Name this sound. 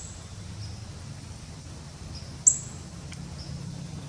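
bird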